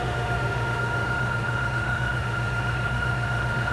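Supercharged 5.0 V8 of a 2014 Mustang GT idling steadily, an even low engine pulse with a steady high whine above it. The freshly fitted alternator and new belt are running without fault.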